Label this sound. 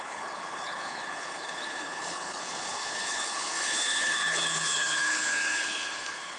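RC airplane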